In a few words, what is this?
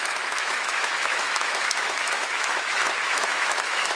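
audience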